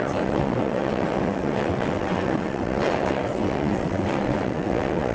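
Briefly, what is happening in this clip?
R68 subway train running over a steel bridge, heard from inside the front car: a loud, steady rumble of wheels on rails, with scattered clicks from the track.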